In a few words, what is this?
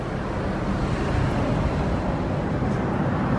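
background noise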